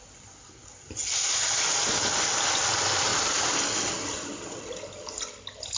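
Water poured into an aluminium kadai of sautéed vegetables, a steady splashing pour that starts about a second in, lasts about three seconds and tapers off. A few faint clinks follow.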